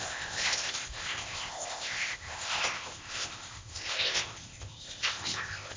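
Wet hand strokes swishing over a freshly mud-plastered earthen floor and clay stove, about one smear a second, with a louder wet slosh near the end as the hand dips into a bucket of mud-water.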